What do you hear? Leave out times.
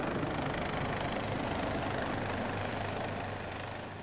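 A helicopter approaching and passing close.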